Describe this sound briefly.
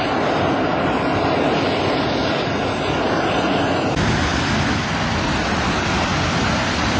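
Four turbofan engines of a C-17 Globemaster III jet transport running, a loud steady roar of jet noise.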